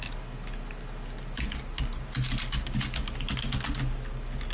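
Computer keyboard typing: a run of quick keystrokes starting about one and a half seconds in, over a low steady hum.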